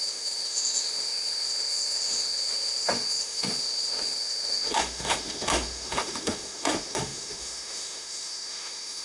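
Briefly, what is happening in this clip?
Insects chirping in a steady high drone.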